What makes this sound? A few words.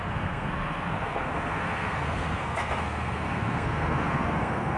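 gas stove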